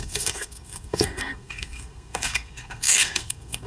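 Masking tape being peeled and torn off a stack of plastic top-loader card holders, with light clicks of the rigid plastic being handled and one louder rip a little after three seconds in, where the tape tears unevenly rather than coming off cleanly.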